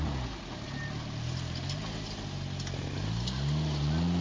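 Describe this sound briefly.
Off-road trials buggy's engine working hard up a hillside section.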